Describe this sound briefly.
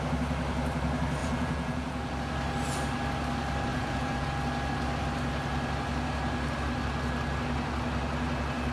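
Fire engine's diesel engine running steadily, a low even drone.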